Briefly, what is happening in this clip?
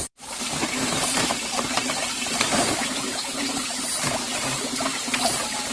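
Outdoor ambience: a steady faint rush like trickling water.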